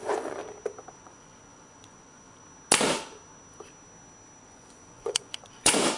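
MacDev Clone paintball marker firing two single shots about three seconds apart, each a sharp pop with a short hiss of air, with a couple of light clicks shortly before the second shot. The marker is brand new and still breaking in.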